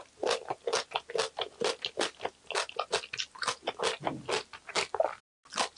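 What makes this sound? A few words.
chewing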